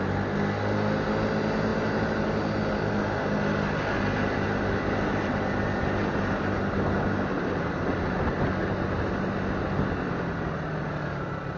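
A motorbike engine running steadily at low road speed, with a low, even hum, amid street traffic noise. The sound eases off slightly near the end.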